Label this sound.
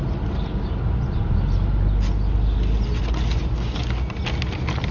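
wind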